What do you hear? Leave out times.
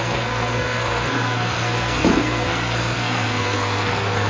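Ecovacs Deebot N79S robot vacuum running across a tile floor, a steady whir of its motors and brushes.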